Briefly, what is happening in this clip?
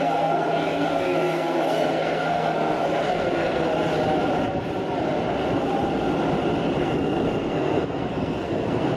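Electric commuter train running in along an underground station platform and slowing to a stop.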